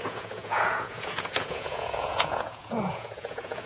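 Puppies feeding on mush from a plate: a short high whine about a second in, a few small sharp clicks and smacks from lapping, and a short whine falling in pitch about three seconds in.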